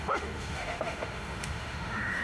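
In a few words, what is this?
crow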